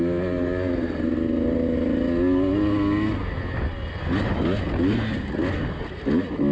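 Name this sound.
dirt bike engine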